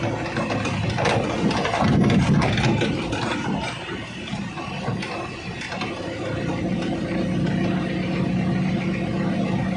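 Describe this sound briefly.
Mitsubishi L300 pickup's engine running, heard from inside the cab on a rough dirt road, with cab rattles and a few sharp knocks as it jolts over bumps.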